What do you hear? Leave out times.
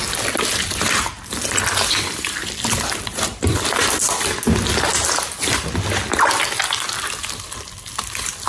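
A large mass of mixed slime being squeezed, stretched and folded by hand: sticky squishing with an irregular run of clicks and pops.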